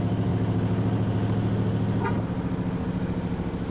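A motor vehicle's engine running at a steady speed, a low even hum.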